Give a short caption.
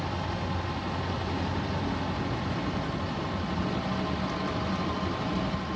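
Steady running noise of a car's engine and road noise.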